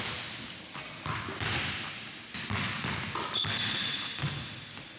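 Basketball bouncing and striking on a hardwood gym floor: sharp echoing thuds, one or two a second. A brief high squeak comes about three and a half seconds in.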